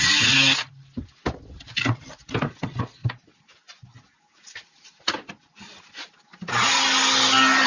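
An oscillating multi-tool briefly cuts through a tab in plywood, followed by scattered knocks and taps of wooden pieces being handled. About six and a half seconds in, a table-mounted router with a flush trim bit switches on and runs steadily with a constant hum.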